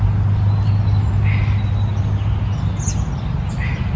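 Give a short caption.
Outdoor ambience.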